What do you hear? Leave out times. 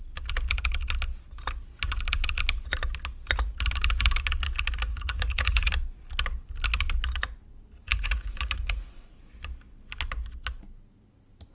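Typing on a computer keyboard.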